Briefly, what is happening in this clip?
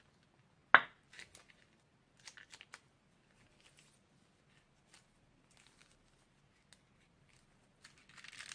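A clear plastic piping bag crinkling as it is handled.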